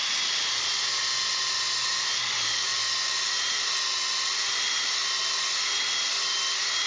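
Cordless drill spinning a small wire brush inside a rusty wheel speed sensor bore, running at a steady speed with a whine. It starts suddenly, and it is scouring out rust buildup so the new sensor will fit.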